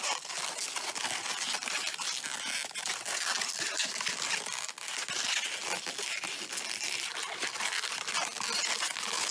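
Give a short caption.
Green 260Q latex modelling balloon being twisted and bent in the hands: the latex rubbing against the fingers and against itself in a continuous run of crackling scrapes and clicks.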